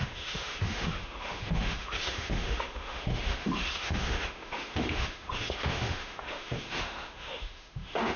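Footsteps on old wooden floorboards and stairs, dull thumps about two a second, over a soft rustling haze.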